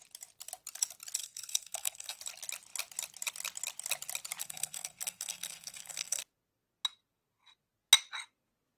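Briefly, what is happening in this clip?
Small wire whisk clicking and rattling rapidly against a glass bowl as it stirs a thin liquid filling, in two long spells. In the short break between them comes a sharp clink or two.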